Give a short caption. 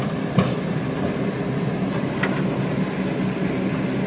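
Diesel engine of a Kobelco hydraulic excavator running steadily.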